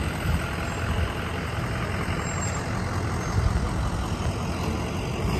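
Steady outdoor background noise with a low rumble; the motorized bicycle's engine is not running.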